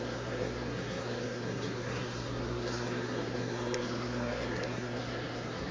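Steady machine hum made of several even tones, unchanging throughout, with one short click near the end.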